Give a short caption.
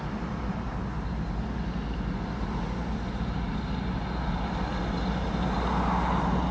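Road traffic: vehicles passing over a steady low hum.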